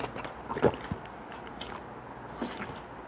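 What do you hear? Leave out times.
People eating at the table: crunching and chewing of Korean side dishes such as kimchi and pickles, with many small clicks and a couple of louder crunchy bites.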